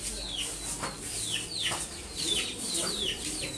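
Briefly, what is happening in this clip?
Birds chirping.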